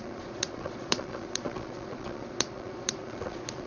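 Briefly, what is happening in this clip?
Toe joints cracking over and over as a hand bends the toes.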